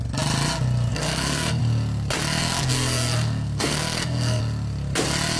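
Royal Enfield Bullet single-cylinder motorcycle engine running, revved in short bursts several times, with sharp cracks from the exhaust: the firecracker-like bangs of a Bullet rigged to backfire.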